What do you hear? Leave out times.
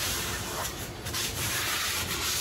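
Paper towel rubbing over the oiled surface of a cast iron skillet in repeated wiping strokes, a soft swishing, to take off the excess seasoning oil.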